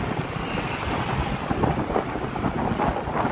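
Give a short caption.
Wind buffeting the microphone of a Honda Click 125i scooter on the move, with road and traffic noise underneath.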